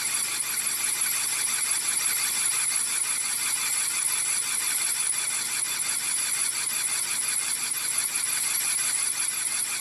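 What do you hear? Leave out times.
Metal lathe making a trepanning plunge cut in a steel plate with a round-insert boring tool, the cut giving a steady high-pitched squeal over the running lathe.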